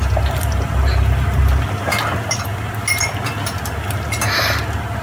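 A plastic spoon stirring a thick coconut-milk mixture in a stainless steel pot, with scattered clinks and scrapes against the pot's side. A low steady hum underneath drops off about two seconds in.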